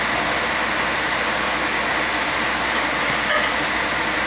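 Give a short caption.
Steady hiss of an open audio line.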